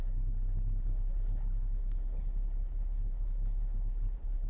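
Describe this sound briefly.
Car driving along a rough dirt road, heard from inside the cabin: a steady, loud low rumble of engine and tyres.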